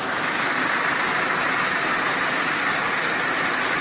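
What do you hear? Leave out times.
Steady mechanical running noise with a couple of brief knocks.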